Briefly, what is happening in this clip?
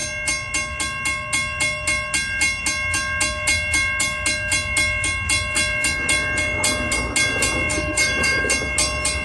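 Railroad crossing warning bell ringing in rapid, evenly spaced strokes while the crossing is activated and its gate arm lowers.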